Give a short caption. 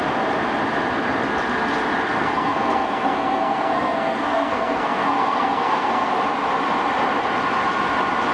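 Running noise inside an E217 series electric train's motor car at speed: a continuous rumble of wheels on rail with steady tones from the traction motors and gearing that change pitch now and then.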